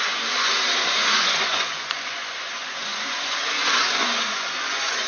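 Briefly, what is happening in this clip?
Steady background hiss.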